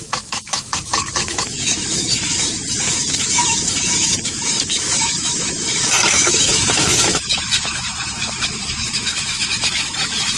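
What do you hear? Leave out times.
Metal spoon stirring and scraping thick sour cream porridge in a stainless steel pot, in quick strokes.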